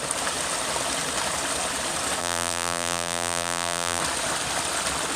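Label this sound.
brook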